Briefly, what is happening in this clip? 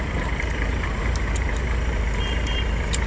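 Steady low rumble throughout, with a few faint cracks as a cooked crab's shell and legs are pulled apart by hand.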